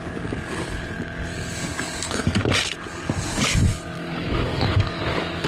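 Handling noise as a small rockfish is worked off the hook by hand: two loud, short scuffs and knocks about a second apart, over a faint steady hum.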